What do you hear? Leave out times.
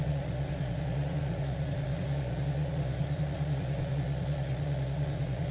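Riley 12/4 four-cylinder engine, newly built and on its first start-up run, running at a steady speed with an even beat.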